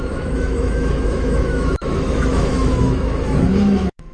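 A siren wailing in one slow rise and fall over a heavy low rumble, cut off abruptly about four seconds in.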